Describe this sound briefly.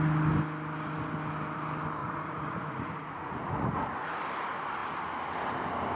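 Steady traffic noise with engines passing close by.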